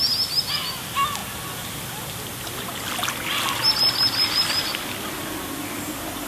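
Birds calling over calm sea water lapping gently on a pebble shore: a rapid high series of short notes lasting about a second, heard near the start and again about four seconds in, with a few lower calls between.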